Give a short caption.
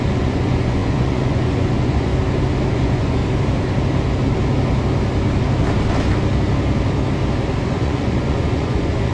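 Volvo B9TL double-decker bus cruising at a steady speed, heard from inside the cabin: its six-cylinder diesel engine drones under steady tyre and road noise.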